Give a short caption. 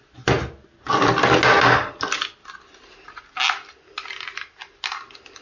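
Hands handling and turning over a plastic Merten Argus 180 motion-sensor module and its metal flush-mount frame.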